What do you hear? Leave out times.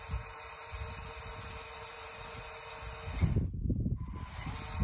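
Lego Technic L motors, five geared to one wheel through a 1:3 stage and 5.4:1 portal hubs, whirring as they spin a big tractor tyre under power, with a steady drill-like whine.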